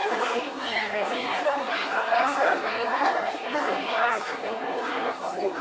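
Several people's voices speaking at once, overlapping so that no single voice stands out.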